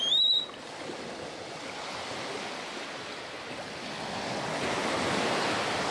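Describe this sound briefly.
Surf washing on a beach, swelling and easing.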